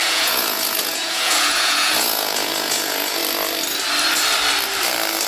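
GEKO 1050 W, 16.5 J electric demolition hammer with a point chisel running steadily, hammering into and breaking up concrete.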